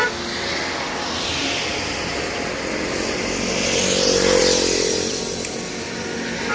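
A road vehicle passing close by: its noise swells to a peak about four and a half seconds in and drops in pitch as it goes past. A horn note ends just at the start, and short horn toots sound again near the end.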